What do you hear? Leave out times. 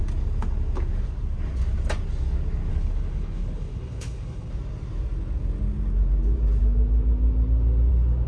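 Autosan Sancity M12LF city bus pulling away, heard from the driver's seat.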